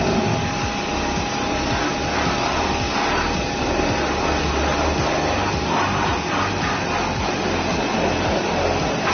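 Pressure washer running, its jet hissing as it sprays water over a car's body, over the steady hum of the washer's motor. It cuts off near the end.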